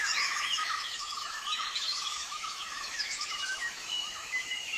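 Many birds chirping and calling in short, quick notes and glides, with a steady chirring of insects behind.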